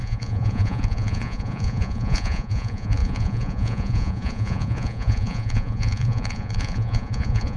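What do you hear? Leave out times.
Wind rushing over the microphone of a bike-mounted action camera at racing speed: a loud, steady low rumble with constant crackling buffets.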